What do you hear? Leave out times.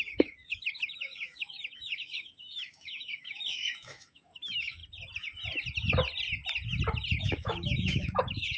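Young chicks peeping non-stop, a dense stream of quick, high peeps.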